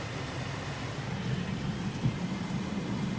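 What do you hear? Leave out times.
Heavy rain falling on a car's roof and windshield, heard from inside the cabin, over the steady low hum of the idling car.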